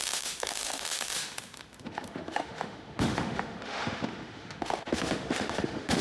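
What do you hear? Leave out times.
Ground fountain firework hissing and crackling as it sprays sparks.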